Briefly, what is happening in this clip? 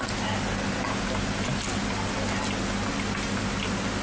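Close-miked chewing and wet mouth smacks of someone eating chicken feet curry with rice by hand, with scattered short clicks through it and a steady low hum beneath.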